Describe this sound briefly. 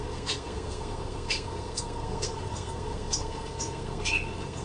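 Inside a resistor-controlled Toyama Chihō Railway 10020-series electric train with ex-Eidan 3000-series running gear, making a station stop. The train slows to a halt.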